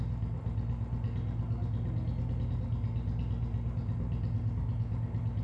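Royal Enfield Bullet's single-cylinder four-stroke engine idling steadily.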